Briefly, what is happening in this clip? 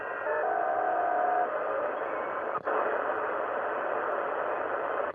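ATS25X1 shortwave receiver's speaker hissing with 20-metre band noise in USB (single-sideband) mode as the receiver is tuned up the band.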